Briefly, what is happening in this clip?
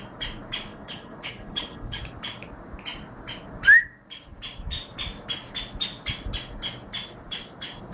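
Black francolin calling from a cage.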